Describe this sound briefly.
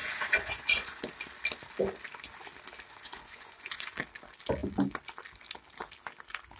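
Beaten egg frying in mustard oil on a tawa.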